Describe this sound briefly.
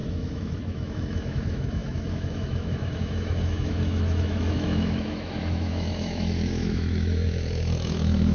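Road traffic.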